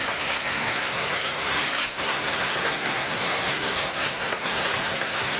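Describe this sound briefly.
Heavy rain falling steadily on brick paving and corrugated metal sheeting, an unbroken even hiss of a downpour.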